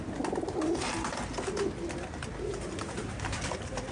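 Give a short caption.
Several Rampuri domestic pigeons cooing over and over, their low warbling calls overlapping throughout, with short scratchy noises now and then.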